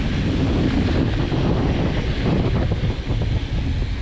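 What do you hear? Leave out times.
Wind rushing over the microphone of a camera on a moving mountain bike, with the tyres rolling over gravel and rock on a dirt trail.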